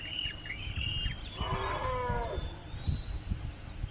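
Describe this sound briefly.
Birds chirping and whistling in quick, high notes.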